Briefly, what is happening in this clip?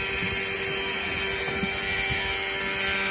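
High-speed cordless rotary tool whining steadily as its fine-grit sanding pad polishes the inside of an aluminium Predator 212 cylinder-head port.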